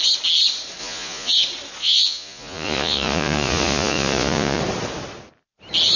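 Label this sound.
chirping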